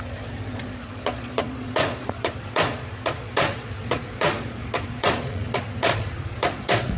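Light hammer taps on the metal crimp tabs of a Proton Saga radiator's header plate, folding them down to clamp the tank onto the core. A run of about twenty sharp knocks, two to three a second, begins about a second in.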